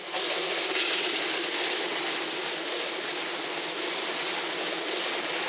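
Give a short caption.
JR West 227 series electric multiple unit, four cars, passing close by.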